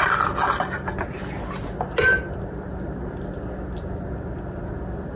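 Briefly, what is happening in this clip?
Metal tongs and a stainless steel mixing bowl clinking and knocking as salad is lifted out.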